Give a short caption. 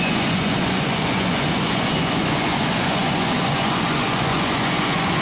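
F/A-18 jet engines running loud and steady on a carrier flight deck: a dense rush of noise with thin, high whining tones above it.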